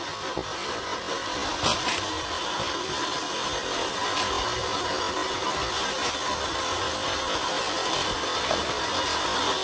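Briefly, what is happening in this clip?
A 1/10-scale RC crawler's electric motor and gearbox whirring steadily as the truck drives over a dirt trail.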